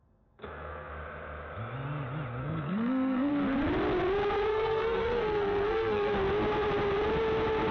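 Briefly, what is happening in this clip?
FPV quadcopter's brushless motors and propellers whining, heard through the onboard camera.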